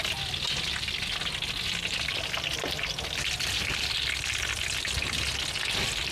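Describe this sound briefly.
Flour-battered chicken breast pieces deep-frying in hot oil in a wok: a steady, dense sizzle.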